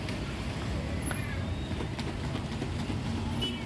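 Busy street ambience: a steady low traffic rumble with scattered clicks and clatter and snatches of distant voices.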